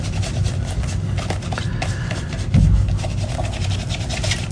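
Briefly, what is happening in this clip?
Foam dauber dabbing and rubbing paint through a plastic stencil onto a paper journal page: dense, quick scratchy taps.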